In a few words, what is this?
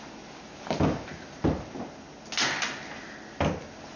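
kitchenware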